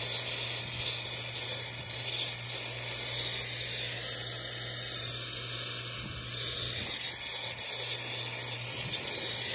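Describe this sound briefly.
Handheld brazing torch flame hissing steadily while it heats a copper refrigerant line joint at a condenser service valve, with a steady low hum underneath.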